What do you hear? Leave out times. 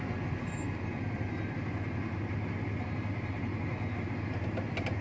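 A vehicle engine running steadily at low revs as it creeps along, heard from inside the cab, with a faint steady high hum above it.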